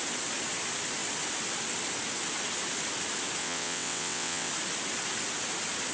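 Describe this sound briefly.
Waterfall in high flow: heavy water rushing and churning down a wide rock slope, a steady loud rush.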